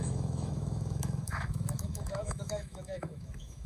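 Distant voices calling across an open ground, with a quick run of sharp clicks in the middle and a low rumble underneath. The sound fades toward the end.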